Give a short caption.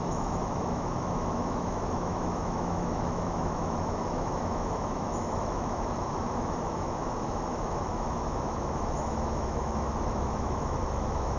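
Steady high-pitched insect chorus trilling without a break, over a steady low rushing noise, with a few faint short chirps now and then.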